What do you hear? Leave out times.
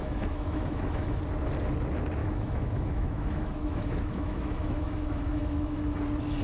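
Wind rushing over the microphone and tyre rumble from a mountain bike riding along an asphalt road.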